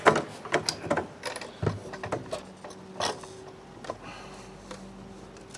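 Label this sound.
fuel pump assembly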